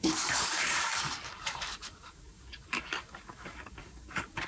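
Stiff card paper rustling under hands for about a second near the start, then a few faint ticks and scrapes as a glue bottle's nozzle is worked along the card tabs.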